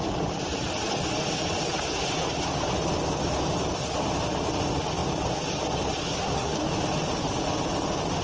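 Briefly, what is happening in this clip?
Helicopter hovering overhead, its rotor beat and engine noise loud and steady.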